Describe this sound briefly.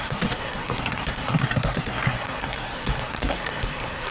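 Typing on a computer keyboard: irregular bursts of keystrokes with short pauses between them.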